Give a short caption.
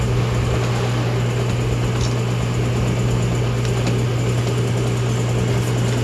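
HAUSCOOK FCH-D220 instant ramen cooker running with a steady low electrical hum while hot water trickles from its spout into the pot of noodles.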